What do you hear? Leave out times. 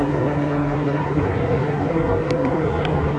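A steady mechanical drone with an unchanging low hum, like an engine or machine running at constant speed.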